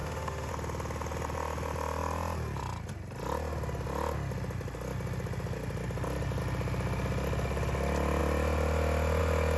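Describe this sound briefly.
1970 Honda CT70H Trail 70's small single-cylinder four-stroke engine, bored out to 109cc with an aftermarket exhaust and Mikuni carburetor, running from a cold start on choke. Several quick throttle blips come early on.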